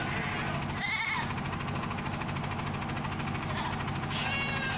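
Goats bleating in their pens: three short calls, at the start, about a second in, and near the end, over a steady low hum.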